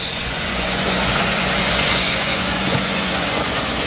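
Jeep Wrangler Rubicon's engine running steadily at low revs as it crawls slowly over rocks.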